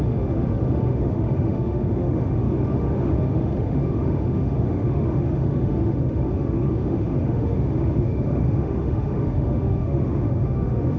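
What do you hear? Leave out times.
Cabin noise in a Boeing 737 MAX 8 in flight: the steady low rumble of its CFM LEAP-1B turbofan engines and rushing air, with a faint steady whine running through it.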